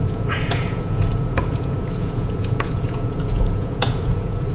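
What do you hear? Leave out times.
Two wooden spatulas stirring and tossing noodles in a pan of vegetables and broth: soft wet squishing with a few light clicks of wood against the pan. Underneath runs a low steady hum with a faint steady high whine.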